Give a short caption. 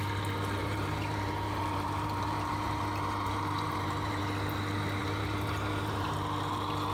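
Reef aquarium's circulation and return pumps humming steadily, with water trickling and splashing through the tank's plumbing.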